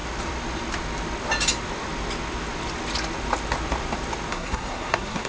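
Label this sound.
gold pan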